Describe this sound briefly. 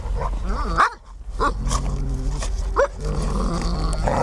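Young giant schnauzers play-fighting, growling with short sharp barks.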